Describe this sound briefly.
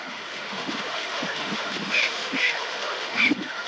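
Dense, continuous din of many birds calling over one another in a stork nesting colony, with a steady noisy background under the calls.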